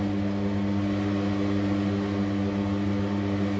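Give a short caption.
Steady electrical hum and whir of the stirring heating mantle running under the reaction flask.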